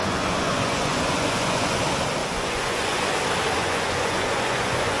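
Fast creek water rushing over rocks and small rapids: a steady, even rush.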